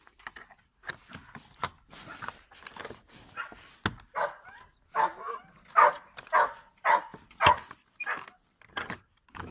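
A dog barking in a series of short barks. They come sparsely at first, then about twice a second and louder through the second half. A few sharp knocks come in between.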